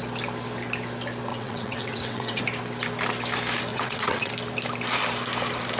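Hang-on-back aquarium filter running, a steady low hum with water trickling and dripping back into the tank. From about two and a half seconds in, a plastic fish bag floating in the tank is handled and crinkles in short bursts.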